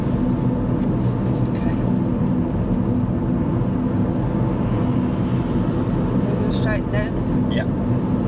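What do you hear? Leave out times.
Steady engine and tyre noise heard inside a small car's cabin, cruising in fourth gear at dual-carriageway speed.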